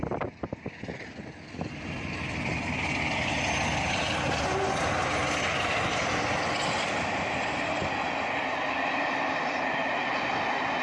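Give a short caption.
A passenger train of coaches passing close by.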